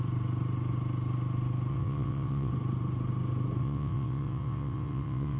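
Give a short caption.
Motorcycle engine running steadily while riding.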